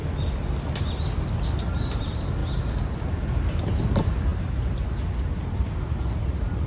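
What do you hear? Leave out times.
Steady low outdoor background rumble, with faint short chirps and a faint, evenly repeated high tone above it.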